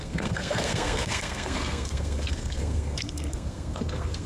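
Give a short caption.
Rustling, scraping and knocking handling noise on a body-worn camera as the wearer moves about and steps over shoreline rocks, over a steady low rumble of wind on the microphone.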